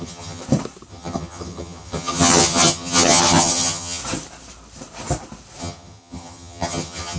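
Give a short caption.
A small dog and a rooster scuffling on a leather couch: paws and claws scratching and scrabbling on the leather, with soft thumps.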